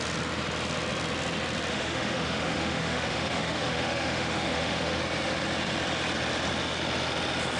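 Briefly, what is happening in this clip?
Old farm tractor's engine running steadily as it tows a mower across a field.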